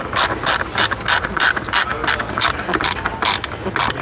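Hand ratchet clicking in quick, even strokes, about four or five clicks a second, as it runs in a bolt holding up the blower motor assembly; the clicking stops near the end.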